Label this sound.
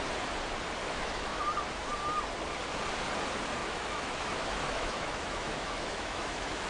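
ocean waves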